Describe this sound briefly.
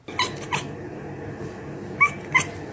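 Cat making short, high chirping calls, mostly in quick pairs, about a dozen in all, over a steady low background hum.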